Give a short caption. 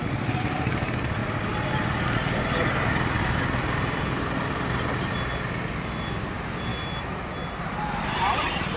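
Street traffic: vehicle engines running and passing at a road junction.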